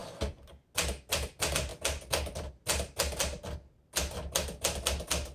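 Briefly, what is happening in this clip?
Typing on a 1957 Smith Corona Sterling manual typewriter: quick, uneven runs of keystrokes clacking, broken by a few short pauses.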